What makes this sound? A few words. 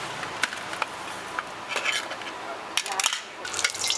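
frying oil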